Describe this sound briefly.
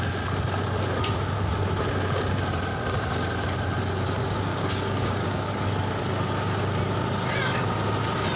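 Honda Activa scooter's small engine running while riding, with wind rush on the microphone.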